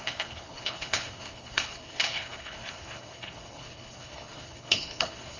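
Scattered light clicks and taps of small metal hardware being handled while the tension spring and turnbuckle are hooked onto a CNC rack and pinion drive plate, the sharpest click about five seconds in.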